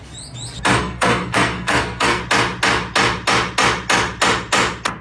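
Hammer driving nails into a wooden cage frame: steady, evenly spaced blows, about three a second, starting about half a second in.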